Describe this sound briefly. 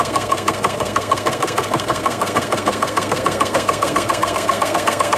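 Baby Lock Flatlock coverstitch machine sewing at a steady speed with a rapid, even stitching rhythm, feeding knit fabric and binding tape through an 18 mm three-fold binder.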